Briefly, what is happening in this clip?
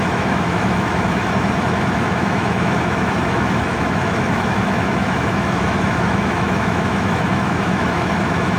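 Marine diesel engines running in a ship's engine room: a loud, steady drone with a strong low hum that does not change.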